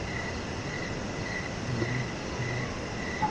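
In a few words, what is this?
insect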